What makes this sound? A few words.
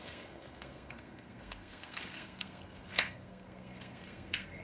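hand handling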